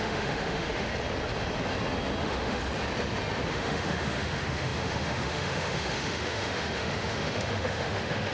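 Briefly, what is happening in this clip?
Freight cars of a long mixed freight train (tank cars, gondolas, coil cars) rolling past close by at speed: a steady, loud rumble and clatter of steel wheels on the rails.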